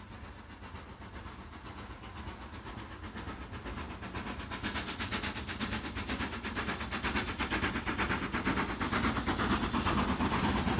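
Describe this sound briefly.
BR Standard Class 5 steam locomotive 73156 working a train, its rapid exhaust beats growing steadily louder as it approaches from a distance.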